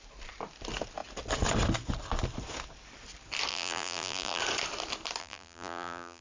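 Brown paper bag rustling and crinkling as hands rummage in it and pull out a small paper packet, with a few soft thumps about one and a half seconds in and the busiest rustling a little after halfway.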